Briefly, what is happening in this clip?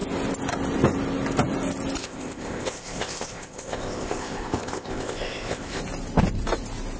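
Body-worn camera rubbing and knocking against a deputy's uniform and gear as he walks to a patrol SUV and climbs into the driver's seat, with keys jangling.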